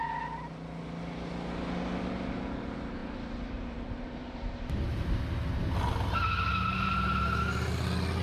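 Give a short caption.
Pontiac Firebird and Trans Am muscle cars accelerating hard off a drag-strip start line one after another: engines revving with rising pitch and tyres squealing in high, steady screeches.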